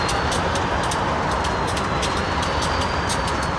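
Union Pacific diesel locomotive's engine running with a steady deep rumble while belching thick exhaust smoke, as a switcher working up to go to work. Sharp ticks come several times a second over it, with a faint high whine.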